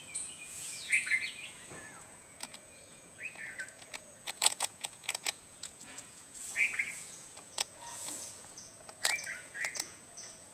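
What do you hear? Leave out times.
Squirrel crunching hard toast, a run of sharp irregular crunches and clicks.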